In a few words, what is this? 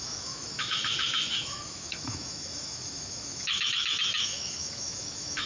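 insect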